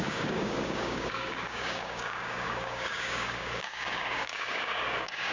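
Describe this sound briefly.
Hockey skate blades scraping and carving across rink ice as a goalie shuffles and drops in the crease, with repeated sharp clacks of pucks striking sticks, pads and the boards, over a steady hum.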